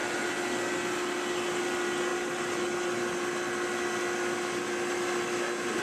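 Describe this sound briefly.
A motorised Hacker block leveler running, its spinning cutter head planing the face of a wooden type block on the rotating table. It makes a steady machine noise with a constant whine.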